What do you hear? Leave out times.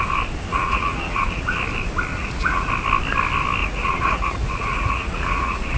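Frogs calling in a dense chorus of rapid, repeated chirping notes.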